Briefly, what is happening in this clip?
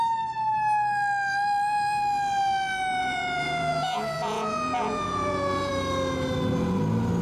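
Fire engine siren held at a high, steady pitch.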